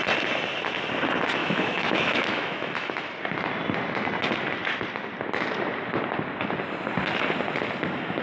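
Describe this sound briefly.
Diwali firecrackers and fireworks going off without pause: a dense stream of bangs and crackling.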